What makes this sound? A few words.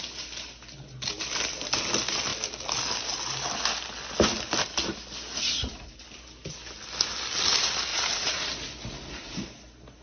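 plastic wrap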